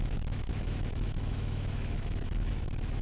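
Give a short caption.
Motorcycle engine running steadily at cruising speed, with wind and road noise on the microphone over it.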